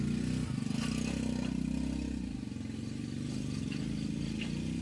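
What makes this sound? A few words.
vehicle engine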